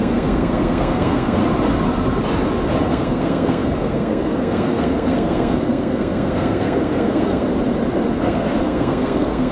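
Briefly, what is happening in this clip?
New York City subway 1 train of R62A cars running along the station platform, a steady rumble of wheels on rail.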